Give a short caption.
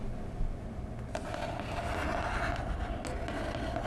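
Long fingernails scratching slowly over a printed cardboard mug box: a continuous dry scratching texture dotted with small clicks from the nail tips.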